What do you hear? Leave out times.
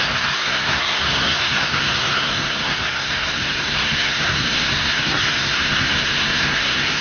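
Power drill driving a Lenox metal-cutting hole saw into a Ford 8N tractor's cast-iron bell housing.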